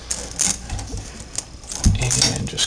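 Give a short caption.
Handling of a wall switch and electrical tape: scattered light clicks and small metallic rattles.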